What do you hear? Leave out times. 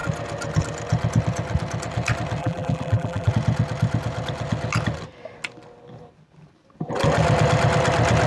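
Sewing machine stitching binding down in the ditch, run in several short stretches that stop and start again. Each run is a fast, even ticking of stitches over a steady motor hum.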